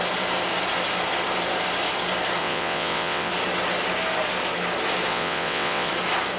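Williams laboratory hog (a hammermill shredder) running loudly while mixed waste (plastics, paper, glass and metal) is fed into its hopper: a steady machine din with a low hum and a few faint knocks near the end.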